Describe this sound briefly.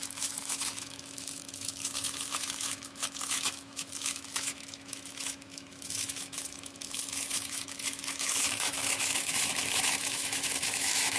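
Thin plastic wrapping crinkling and rustling in irregular bursts as a new laptop cooling fan is unwrapped and handled, with a few sharp clicks and taps. A faint steady hum runs underneath.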